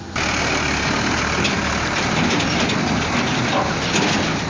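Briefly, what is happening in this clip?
Diesel engines of a farm tractor and a Caterpillar 320D excavator running, with irregular clattering knocks.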